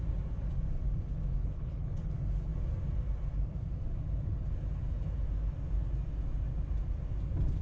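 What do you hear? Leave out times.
Steady low drone of a heavy truck's diesel engine and tyre noise, heard from inside the cab while driving on a snowy highway.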